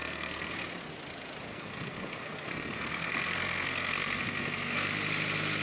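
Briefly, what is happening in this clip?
Ford 555C backhoe's Ford industrial diesel engine running as the machine pushes snow with its front bucket.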